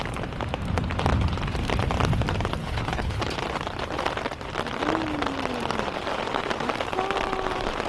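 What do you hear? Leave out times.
Rain falling steadily, many separate drops striking a surface close by.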